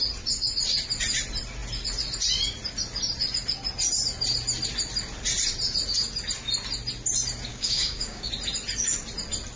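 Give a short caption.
Caged goldfinches of the large race (jilguero mayor) twittering with many quick, high chirps.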